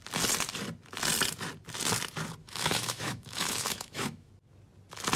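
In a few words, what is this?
slime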